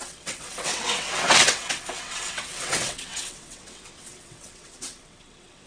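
Rabbit feed pellets being scooped and poured with a metal scoop: a noisy run of about three seconds, loudest near the middle, then a lone click about four and a half seconds in.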